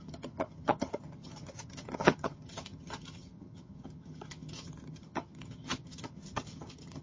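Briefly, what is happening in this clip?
Pieces of a wooden cabinet door being set down and knocked together on a metal saw table, giving irregular sharp knocks and clacks. A steady low hum runs underneath.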